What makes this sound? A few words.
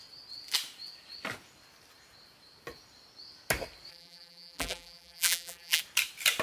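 knocks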